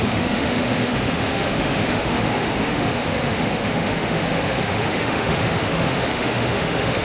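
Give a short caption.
Many weaving looms running together on a tarpaulin-fabric mill floor.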